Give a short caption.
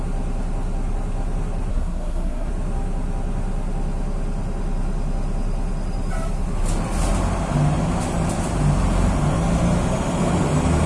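Diesel engine of a rear-engined VW 26.330 OTA city bus idling steadily.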